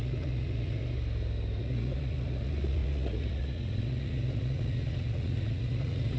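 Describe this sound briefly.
2011 Polaris Sportsman 850 Touring ATV's twin-cylinder engine running under way, its pitch rising and falling with the throttle.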